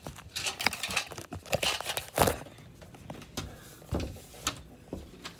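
Handling noise: a string of knocks, bumps and rustles, as from cloth brushing against a handheld phone's microphone while it is moved about, with the loudest bump a little over halfway through.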